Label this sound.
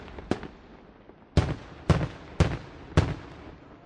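fireworks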